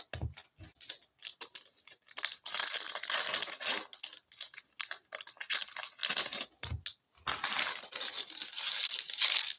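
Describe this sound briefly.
Foil wrappers of Panini Mosaic basketball card packs being torn open and crinkled by hand, in five separate spells, one per pack. Each spell ends with a short, soft low thump.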